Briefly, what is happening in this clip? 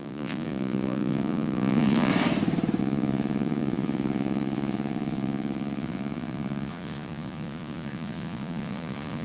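Off-road buggy engines. First an engine idles with its pitch stepping up and down a few times.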